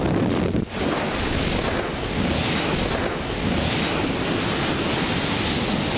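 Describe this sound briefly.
Loud, steady rush of freefall wind buffeting the camera microphone during a tandem skydive, at speeds up to about 170 mph.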